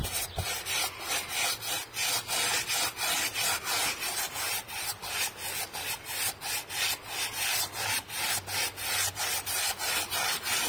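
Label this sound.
paintbrush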